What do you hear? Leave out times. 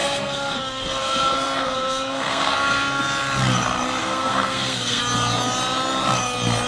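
Align T-Rex 700 nitro RC helicopter's two-stroke glow engine and rotors running at high head speed in 3D flight.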